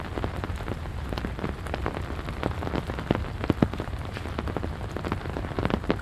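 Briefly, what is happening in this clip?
Steady rain falling, a dense even hiss dotted with many sharp ticks of individual drops landing close by.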